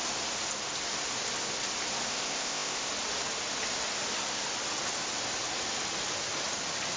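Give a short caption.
Heavy rain pouring steadily on pavement and lawn.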